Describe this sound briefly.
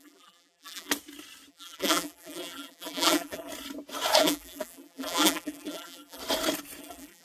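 Metal hand plane working the split face of a green log.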